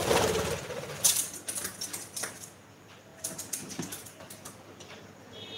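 Cockatiels moving about on a cardboard birdhouse: a short rough rustling burst in the first second, then scattered clicks and scratches, with a brief faint chirp near the end.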